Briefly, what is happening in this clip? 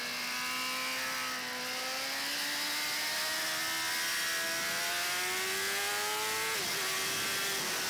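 Kawasaki ZX-10R inline-four engine running hard at high revs with wind rush, heard from the bike.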